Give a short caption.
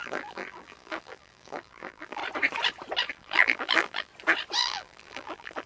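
A flock of mallard ducks quacking and calling over one another without a break, with honking calls among them.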